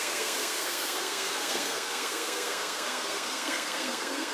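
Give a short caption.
Hair dryer running with a steady rushing noise, with faint voices in the background.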